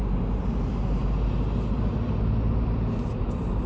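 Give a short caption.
Steady low road and tyre rumble of a car driving on an expressway, heard from inside the cabin.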